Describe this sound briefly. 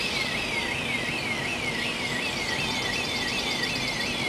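Steady outdoor background noise.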